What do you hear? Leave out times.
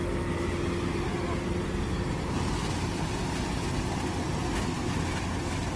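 Kubota DC-105X rice combine harvester running steadily while cutting rice, its diesel engine and threshing machinery making a constant loud drone with a steady hum.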